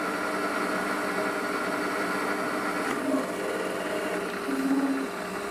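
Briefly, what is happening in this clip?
Warco WM180 metal lathe running, its chuck spinning while the turning tool cuts a small shaft down to 6 mm. The motor and gearing whine steadily.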